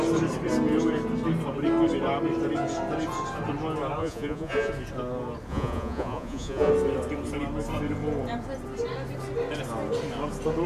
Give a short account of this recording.
Hospada Na Louži, Kájovská 66, 38101 Český Krumlov